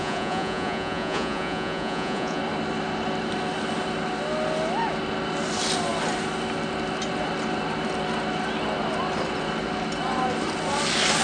Soundscapes > Urban
Chair lift at base of Mount Sima
The lift station at the base of the Mount Sima Ski hill in Whitehorse, Yukon. Contains voices, swishing of skis on snow, the high-speed quad at variable speeds. Recorded on a Zoom H2n in 150-degree stereo mode.
field-recording, high-speed-quad, motor, whitehorse, yukon